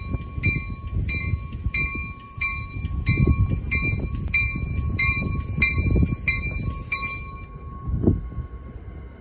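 A railroad warning bell rings in even strokes, about one and a half a second, and stops about seven seconds in, over a low rumble from an arriving NJ Transit passenger train.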